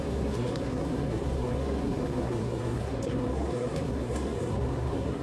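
Steady low hum, with a wooden spoon knocking once against a frying pan about three seconds in as chicken wings are lifted out.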